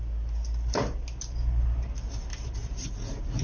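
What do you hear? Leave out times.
Irregular small clicks, taps and light scraping as a smartphone's bare mid-frame and a small repair tool are handled on a work table.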